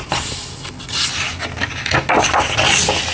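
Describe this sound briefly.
A hand sliding over and turning a page of a hardcover picture book: soft paper rustling and swishing.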